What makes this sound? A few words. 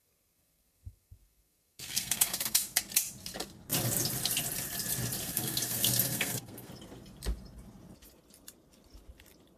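knife cutting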